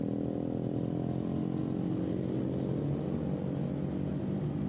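Small Honda motor scooter engine running steadily as the scooter pulls away from a standstill, heard from the rider's seat, with other motorcycles in traffic around it.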